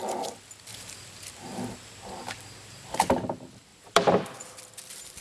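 Freshly sawn white ash slabs being slid apart and shifted by hand on a bandsaw mill bed: wood scraping and rubbing on wood, a few knocks, and one loud knock about four seconds in.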